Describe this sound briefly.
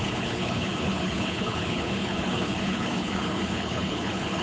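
Electric-motor-driven centrifugal pump running.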